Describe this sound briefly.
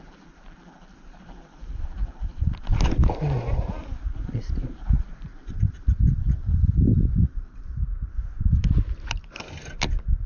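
Water splashing and hand-handling noise as a small Murray cod is held over shallow river water and let go.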